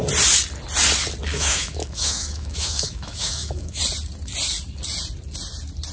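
Twig broom sweeping bare dirt ground: a dry, scratchy swish about twice a second, the strokes growing a little fainter in the second half.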